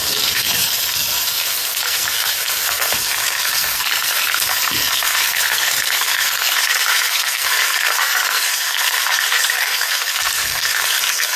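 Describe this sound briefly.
Batter-coated chicken pieces frying in hot sunflower oil in a pan, a steady crackling sizzle. A metal slotted spoon knocks and scrapes against the pan a few times as the pieces are turned and lifted out.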